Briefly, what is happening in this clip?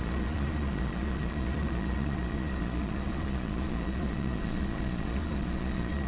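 Helicopter in flight: its rotor and engine make a steady, loud drone with a constant high whine over it.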